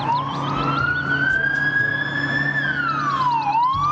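Police car sirens: a slow wail that climbs for a couple of seconds, drops sharply about three and a half seconds in and climbs again, with a second, faster sweeping siren over it at the start and near the end.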